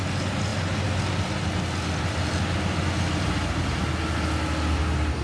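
Motor grader's diesel engine running steadily at a low, even hum as the machine drives along a muddy dirt road.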